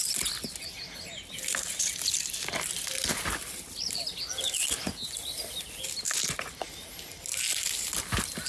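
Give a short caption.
Long green potato stalks being snapped and torn off a bucket-grown potato plant by hand: a series of sharp snaps and leafy rustling.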